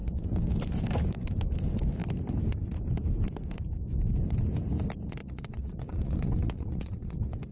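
Open campfire of dry twigs and branches burning, with many sharp, irregular crackles and pops over a steady low rumble.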